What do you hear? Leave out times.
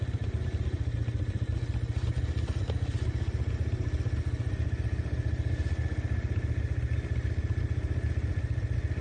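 All-terrain vehicle (quad) engine idling steadily, a constant low rumble.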